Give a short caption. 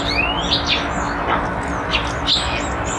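Small songbirds chirping and calling, a constant scatter of short, sharp high notes.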